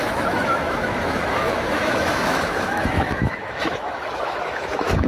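Rushing, splashing water at a water park, with distant voices mixed in and a few dull thumps near the end.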